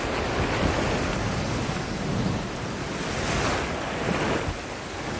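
Stormy sea: a steady rush of waves and wind in heavy rain, swelling a couple of times.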